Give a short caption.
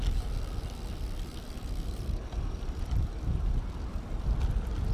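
Wind buffeting the microphone over the rolling noise of a carbon road bike's tyres on a concrete path: an uneven low rumble.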